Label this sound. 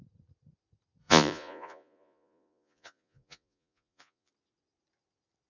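rifle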